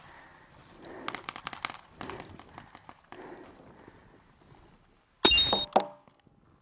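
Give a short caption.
Paintball pump marker firing.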